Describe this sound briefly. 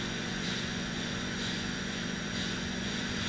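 Two air-resistance rowing machines' fan flywheels whirring steadily.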